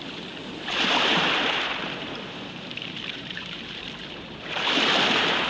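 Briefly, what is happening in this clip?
Sea waves breaking and washing in.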